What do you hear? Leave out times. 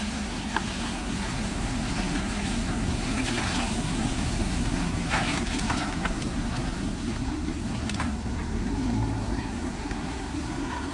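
GMC Yukon Denali's V8 running at low speed as it tows a boat on a tandem-axle trailer.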